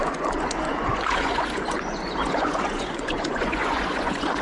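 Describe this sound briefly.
Kayak paddles dipping and splashing in the water, with irregular drips and splashes over a steady wash of water.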